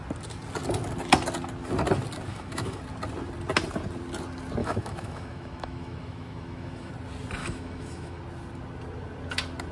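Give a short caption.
Hand ratchet, socket and extension worked against a tight, factory-torqued transfer case fill bolt: scattered metal clicks and clanks of the tools, with a few louder bouts of scraping and rattling.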